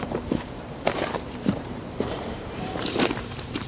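Footsteps of a person walking over dry leaf and wood-chip mulch: a faint, irregular series of short crunches.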